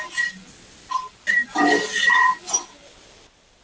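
A man's voice making a few short, quiet murmured sounds, like mumbled hesitation noises, in the first three seconds, then silence.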